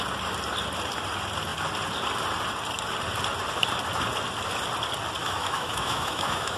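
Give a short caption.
Steady hiss of water, rain or a small stream on wet stones.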